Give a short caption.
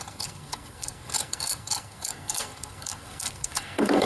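Metal hand tools clinking and knocking in an engine bay during spark plug removal.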